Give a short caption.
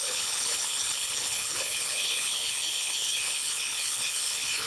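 Electric angle grinder grinding the edge of a steel billhook blade held in a vice: a loud, steady, high-pitched grinding hiss, with the motor's note wavering slightly as the disc is pressed into the metal.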